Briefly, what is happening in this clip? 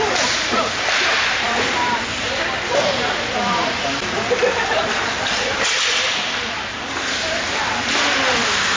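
Ice hockey rink sounds: skate blades scraping and hissing on the ice as players skate, with sticks and puck clattering and voices in the arena.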